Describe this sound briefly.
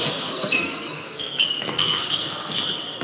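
Basketball game on court: a ball bouncing and voices calling in the hall.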